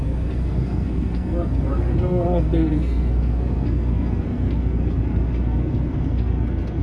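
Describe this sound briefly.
Semi truck's diesel engine running at low speed, heard from inside the cab as a steady low rumble while the truck creeps into a parking spot.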